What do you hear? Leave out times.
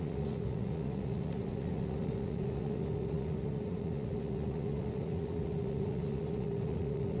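Jet airliner cabin noise heard from a window seat over the wing during descent: a steady rush of engines and airflow with a constant low hum.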